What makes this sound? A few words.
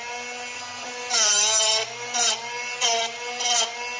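drill bit sharpener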